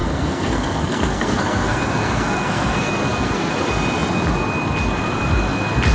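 City street traffic: cars driving through an intersection with a steady rumble of engines and tyres, and a faint rise as one pulls away. A thin steady high tone joins in about one and a half seconds in.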